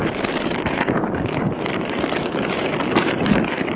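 Steady wind noise on the microphone over the wash of sea waves against rocks.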